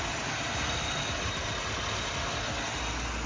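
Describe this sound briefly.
1987 Chevy El Camino's engine idling steadily, running on its completely stock exhaust with the catalytic converters still in place.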